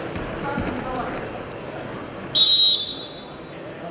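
A referee's whistle, one short, shrill blast about two and a half seconds in, halting the wrestlers' tie-up. Arena crowd murmur runs underneath.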